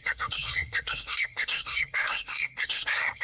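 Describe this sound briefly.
Grey francolin calling.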